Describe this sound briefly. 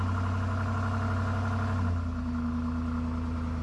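2020 BMW X5 M50i's twin-turbo 4.4-litre V8 exhaust holding a steady, raised fast idle after a cold start.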